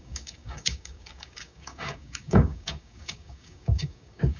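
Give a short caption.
Silicone spatula pressing and scraping thick oat-flour dough around a bowl: faint, irregular soft taps and scrapes.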